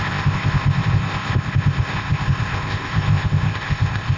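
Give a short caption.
Kawasaki ZX-10R's inline-four engine running at a steady cruise at highway speed, mixed with heavy wind rush on the microphone. The engine note holds steady, with no revving up or down.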